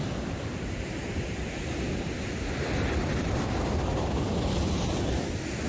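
Surf breaking and washing up the beach, with wind buffeting the microphone. The wash swells louder about halfway through, then eases.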